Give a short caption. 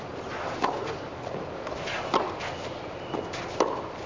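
Tennis rally.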